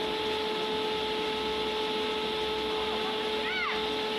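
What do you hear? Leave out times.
A steady hum over indistinct background voices.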